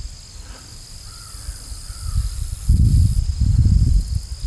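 Steady high-pitched drone of insects in a summer field. A faint bird call comes about one and a half seconds in, and low rumbling noise on the microphone arrives in the second half.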